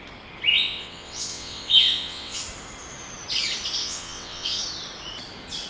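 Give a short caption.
Several birds chirping and calling: many short high chirps and whistles, several sliding down in pitch, coming in quick runs over a faint steady hiss.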